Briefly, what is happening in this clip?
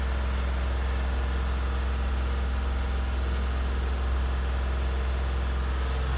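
An engine running steadily at idle with a deep, even hum, the kind that drives drain-clearing equipment.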